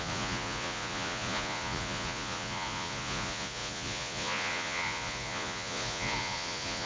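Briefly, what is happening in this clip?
CNC thread-cutting machine for gas cylinders running, with scattered metallic clanks and short squeals.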